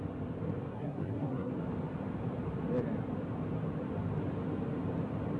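Steady droning hum of running machinery, level throughout, with a steady pitched tone under a noisy rush.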